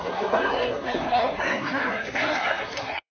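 Several voices talking over one another in a crowded room. The sound cuts out completely for a moment just before the end.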